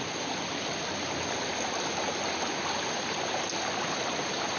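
Shallow rocky stream running, a steady, even rush of water.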